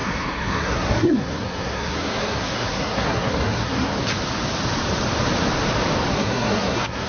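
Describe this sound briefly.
Small waves breaking and washing up a pebble beach, a steady surf noise that swells and eases gently.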